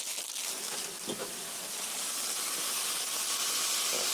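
Tomatoes and onions sizzling in a frying pan: a steady hiss, with a few quick crinkles in the first second as the cheese slices are torn apart.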